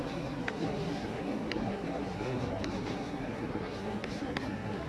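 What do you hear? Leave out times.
Chalk writing on a blackboard: irregular sharp taps and short strokes as the chalk strikes and moves across the board, over a steady low background rumble.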